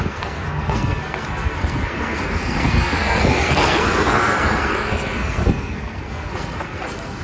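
Wind buffeting the microphone over road traffic noise, with a passing vehicle's hiss swelling and fading around the middle.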